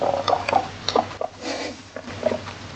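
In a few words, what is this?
guinea pig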